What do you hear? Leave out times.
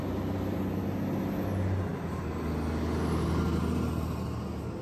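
Heavy-haul truck, a tractor unit towing a mobile crane on a multi-axle trailer, driving past on its diesel engine.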